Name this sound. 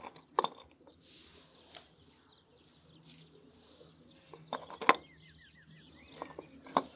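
chicken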